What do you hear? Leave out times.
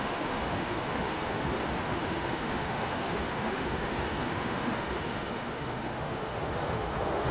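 Stream water rushing and splashing as it cascades over boulders in small falls: a steady, full rush whose tone shifts abruptly a few times.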